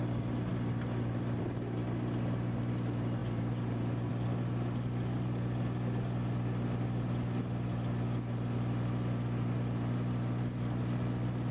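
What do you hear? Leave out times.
Vehicle engine running steadily as it drives slowly over grass: an even low drone with no change in pitch.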